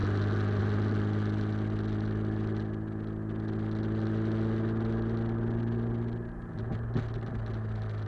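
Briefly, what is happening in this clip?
Mitsubishi Lancer Evo X's turbocharged four-cylinder heard at the tail through a 3-inch Scorpion turbo-back exhaust with the catalyst removed, picked up by a microphone at the rear bumper.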